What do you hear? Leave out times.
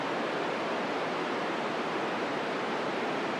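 FM receiver tuned to 145.800 MHz giving a steady static hiss with no SSTV tones in it: nothing is being received, the ISS being only a few degrees above the horizon near loss of signal.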